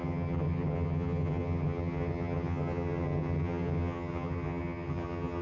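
Motorcycle cruising at steady speed, its engine and the road rumble mixed with wind buffeting on the bike-mounted camera's microphone. A faint steady tone comes in about halfway through and rises slightly.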